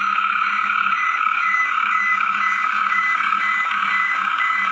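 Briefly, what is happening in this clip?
Remote-control model truck reversing.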